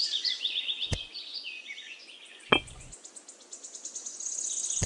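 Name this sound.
miniature bricks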